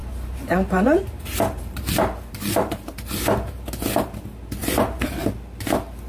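Chef's knife slicing an onion on a plastic cutting board: about eight sharp knocks of the blade hitting the board, roughly one every two-thirds of a second.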